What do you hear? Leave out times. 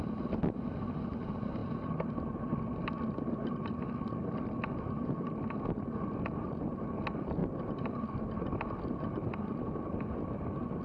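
Steady rush of wind and road noise on a bicycle-mounted action camera riding at about 25 mph, with scattered sharp clicks and knocks.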